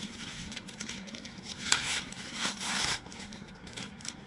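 Gift wrapping crinkling and tearing as a taped gift package is opened by hand, in scattered rustles, loudest for about a second starting around two seconds in.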